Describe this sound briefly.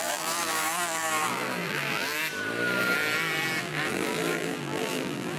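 Small youth dirt bikes revving, several engines overlapping, their high-pitched tone repeatedly rising and falling as the riders work the throttle along a woods trail.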